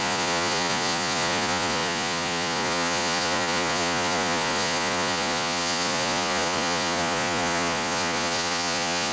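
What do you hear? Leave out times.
Air-charged alpha Stirling engine, built on a Chrysler RV2 air-conditioning compressor, running steadily with no load on its propane flame heater, a constant mechanical running sound over a steady hiss.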